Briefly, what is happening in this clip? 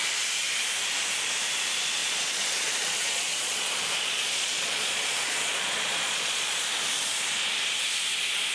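Rolls-Royce Avon turbojets of two English Electric Lightning F6 jets running steadily on the ground: a loud continuous hiss with a high whine that shifts a little in pitch.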